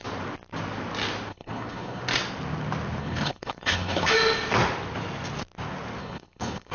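A sharp clack with a brief ringing about three and a half seconds in, followed by a second knock half a second later, with lighter knocks earlier over a steady low hum that drops out briefly several times.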